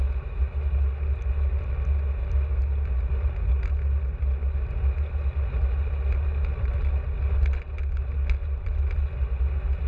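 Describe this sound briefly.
Wind buffeting the microphone of a camera carried on a moving bicycle: a loud, steady, fluttering rumble, with an even road and tyre hiss underneath and a few faint clicks.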